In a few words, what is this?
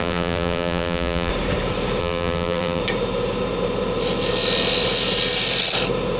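wood lathe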